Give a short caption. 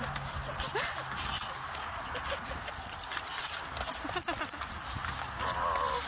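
Labrador retriever whining with excitement in short wavering whines.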